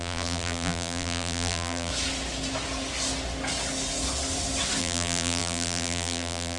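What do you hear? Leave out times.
Kitchen faucet running steadily into a sink while chicken pieces are rinsed under it.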